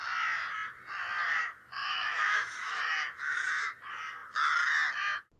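Crow cawing: a series of about seven caws in quick succession, then it stops shortly before the end.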